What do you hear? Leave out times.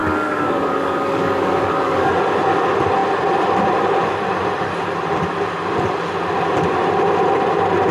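Car engine and tyre road noise heard inside the cabin as the car pulls away and speeds up.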